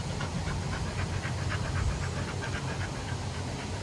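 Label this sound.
dog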